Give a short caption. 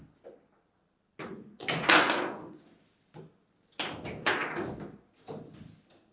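Foosball table in play: the hard ball is struck by the plastic player figures and bangs off the table walls, with the rods knocking.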